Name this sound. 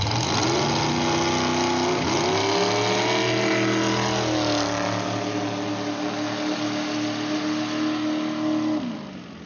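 dragster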